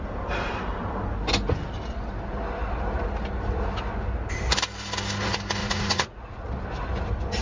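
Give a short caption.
Several short spells of arc welding crackling on a steel bicycle tube, alternating with a wire brush scraping over the welded steel.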